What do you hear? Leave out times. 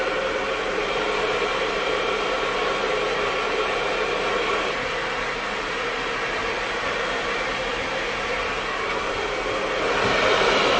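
Handheld hair dryer switched on and running steadily, blowing over wet hair in a quick rough-dry.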